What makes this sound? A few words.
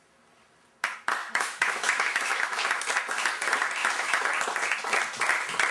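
audience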